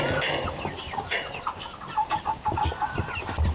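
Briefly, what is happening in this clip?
A flock of white chickens clucking, a run of short calls overlapping one another.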